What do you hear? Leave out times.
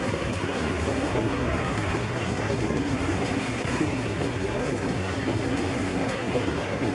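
Freight cars of an intermodal piggyback train rolling past close by: a steady rumble of steel wheels on rail with the clickety-clack of wheels over rail joints.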